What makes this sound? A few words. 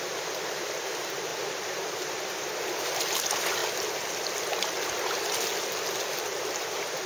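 river rapids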